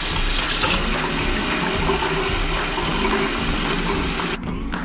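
Kitchen faucet running, its stream splashing into a stainless steel sink and then filling a plastic water bottle; the rushing cuts off suddenly near the end.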